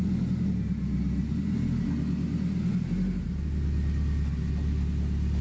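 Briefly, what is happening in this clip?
Turbocharged Honda Civic Type R FN2's 2.0-litre four-cylinder engine running after sitting for about seven months, its revs rising and falling unevenly.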